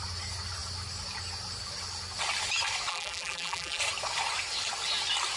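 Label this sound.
water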